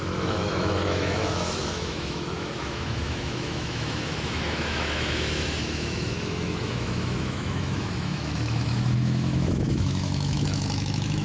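Road traffic passing close by: cars and motorbikes driving past one after another, with louder pass-bys about half a second in and again around eight and a half to nine and a half seconds in.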